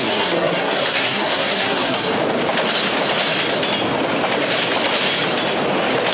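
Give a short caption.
Freight train of autorack cars rolling past at close range.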